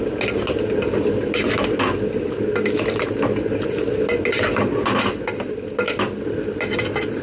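A spoon stirring and scraping spice-coated mutton pieces in an aluminium pressure cooker pot, with irregular clinks and scrapes of the spoon against the metal sides and rim, loudest about halfway through.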